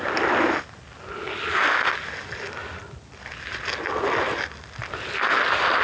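A person low-crawling over dry, hard-packed dirt: clothing and ghillie suit scraping and rustling against the ground in four short pulls, each about a second long.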